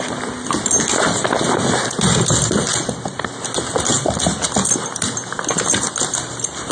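Dachshunds' claws clicking and scrabbling on a hardwood floor as two dogs play, in irregular quick taps.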